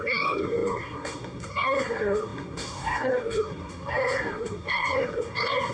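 Puppies howling and whining on a played-back video: a string of high cries, each falling in pitch, about one a second, some overlapping as several puppies cry together.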